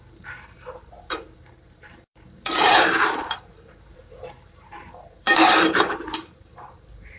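A steel spoon stirring cooked rice in a metal pot, scraping against the pot. Faint scraping runs throughout, with two loud scrapes of about a second each, around three and six seconds in.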